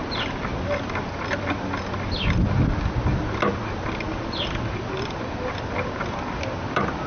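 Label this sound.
hand tools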